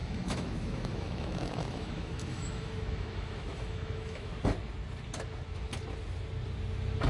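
Minivan doors shutting: the sliding side door thuds shut about halfway through, and the driver's door slams near the end, the louder of the two. A few small clicks of handles and keys and a steady low rumble run underneath.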